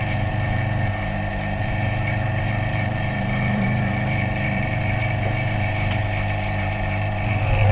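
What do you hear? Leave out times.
Electric vacuum pump running with a steady hum while it pumps down a vacuum chamber.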